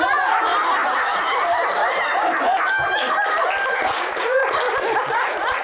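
Audience laughing and cheering, with scattered clapping.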